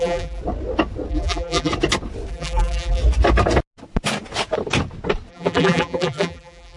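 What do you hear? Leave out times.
Metal clicks and clatter of a lawn mower's steel wheel-height adjuster linkage being handled and fitted to the deck.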